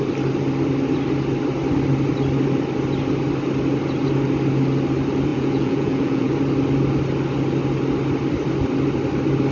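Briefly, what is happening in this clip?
Vintage Fedders room air conditioner running on super cool: a steady hum from its rotary compressor, which the owner takes by its sound for a Rotorex, under the even rush of the blower fan.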